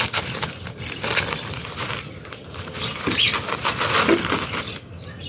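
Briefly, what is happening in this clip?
Thin black plastic polybag crinkling and tearing as it is peeled off a plant's root ball, with soft rustles of potting soil and a few sharp clicks.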